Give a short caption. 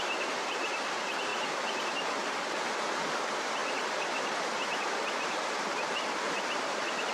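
Creek water rushing steadily over rocks and small falls.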